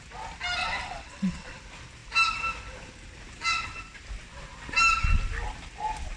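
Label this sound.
duck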